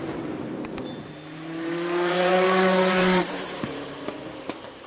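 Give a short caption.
Lola T92/10's 3.5-litre naturally aspirated Judd GV10 V10 running under power as the car climbs towards the microphone.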